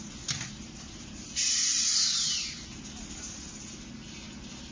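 Class 08 diesel shunter D3937's English Electric six-cylinder engine running with a low steady rumble as the locomotive pulls slowly away. A sharp click comes about half a second in, and a loud burst of hissing air about one and a half seconds in lasts about a second.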